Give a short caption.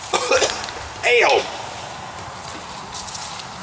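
A man's short wordless vocal exclamations, startled by ants on the bike.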